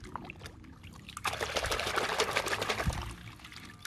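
Water splashing and sloshing in a metal basin as a hand swishes and scrubs a toy truck under the surface. A few faint drips come first, the splashing starts about one and a half seconds in, and it eases off briefly near the end.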